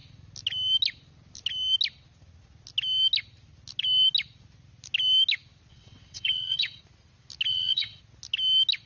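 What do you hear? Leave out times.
Ashy tailorbird (prenjak) calling loudly.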